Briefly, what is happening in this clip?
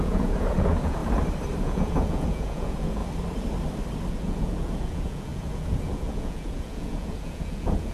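Thunderstorm sound: low rolling thunder over a steady hiss of rain, swelling and easing and slowly fading.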